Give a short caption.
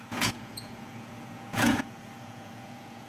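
Three short sharp clacks, the last the loudest, as the build tray is unclipped and slid out of the build chamber of a uPrint 3D printer, over a steady hum with a faint steady tone.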